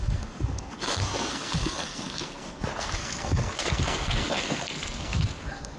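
A hooked Atlantic salmon thrashing and splashing at the water's surface, in bursts about half a second in and again from about three and a half seconds in.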